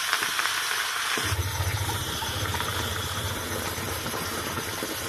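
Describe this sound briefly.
Charcoal burning fiercely with potassium nitrate in a steel bowl: a steady sizzling hiss with rapid crackles and pops.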